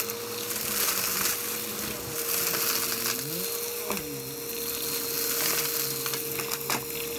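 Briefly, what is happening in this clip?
Bissell upright vacuum cleaner running with its brushroll spinning on carpet: a steady motor whine under dense crackling and rattling as it sucks up a pile of lint and small wood bits.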